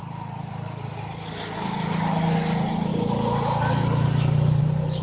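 A motor vehicle passing on a nearby road: its engine hum grows louder over a couple of seconds, holds, then fades near the end.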